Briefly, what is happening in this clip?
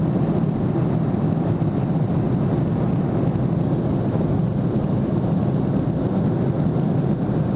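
Steady cabin noise of a jet airliner in cruise flight, the engines and rushing air heard from inside the passenger cabin, deep and even, with a thin high steady whine over it.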